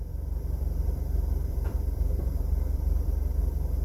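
Steady low rumble and hiss inside a Honda BR-V cabin, the engine idling with the air conditioning running. There is a faint click about one and a half seconds in.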